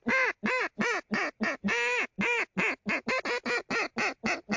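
Duck call blown by mouth, giving a fast string of quacks at about four or five a second, with a couple of longer drawn-out quacks about two seconds in. It is the calling used to bring in a flock that is still out at a distance.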